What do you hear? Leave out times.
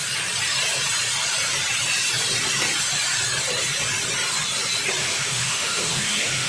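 Diced vegetables sizzling in oil in a frying pan: a steady hiss, with a low hum underneath.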